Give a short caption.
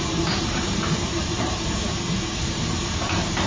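Steady low hum with hiss, the constant background noise of a room picked up by a live-stream camera's microphone.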